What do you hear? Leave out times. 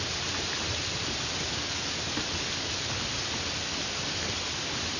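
Steady rain: an even hiss with faint scattered drop ticks.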